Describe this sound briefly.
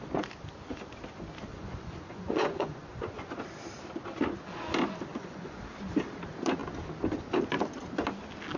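Plastic housing shells of a Mosquito Magnet Patriot Plus being handled and fitted back together: irregular clicks, knocks and light scrapes of hard plastic.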